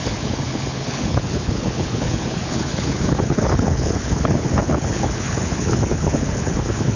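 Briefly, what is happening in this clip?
Wind buffeting the microphone over the steady hum of a motor launch's engine and water rushing past the hull.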